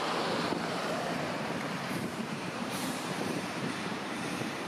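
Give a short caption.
Hiroden 3950-series articulated street tram running along the street track as it approaches the stop, a steady rumble and hiss of wheels and motor mixed with road traffic.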